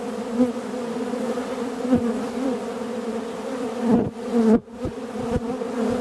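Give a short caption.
A dense swarm of honeybees buzzing, a loud, steady hum of many wings, as they work over extracted honey frames in a frenzy cleaning out the leftover honey.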